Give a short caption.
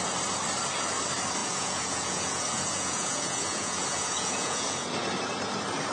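Large engine lathe running steadily, spinning a rough differential case casting in its four-jaw chuck, with a few short clicks.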